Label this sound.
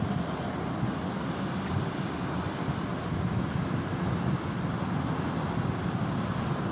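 traffic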